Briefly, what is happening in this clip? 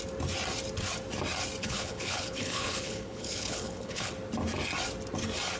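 A slotted spoon scraping and stirring dry rice grains in oil around an enamelled cast-iron pot, in repeated rasping strokes as the rice toasts. A faint steady hum runs underneath.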